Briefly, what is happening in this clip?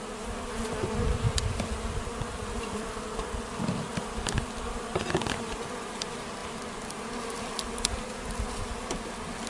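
A honeybee colony buzzing: a steady hum of many bees, with a few light clicks scattered through.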